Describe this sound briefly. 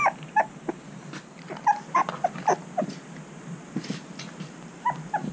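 A twelve-day-old Shar Pei puppy crying: a long run of short, high whimpering squeaks, coming in clusters.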